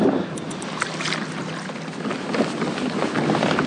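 Wind buffeting the microphone over choppy water splashing against a kayak hull, with a few short knocks and splashes while a redfish is netted alongside.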